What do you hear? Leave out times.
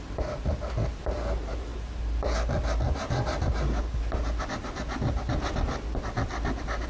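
Soft pastel being stroked and rubbed in with the fingers: faint, scratchy strokes in repeated runs, with a few sharp ticks.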